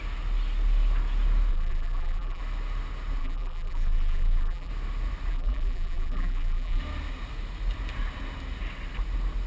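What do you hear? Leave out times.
Low rumble of a car picked up by a camera mounted on its hood, with wind buffeting the microphone.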